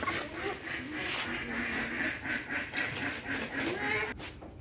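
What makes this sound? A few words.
duck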